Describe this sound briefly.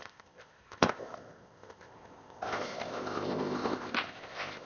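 Skateboard wheels rolling on rough concrete and asphalt, broken by several sharp clacks of the board hitting the ground.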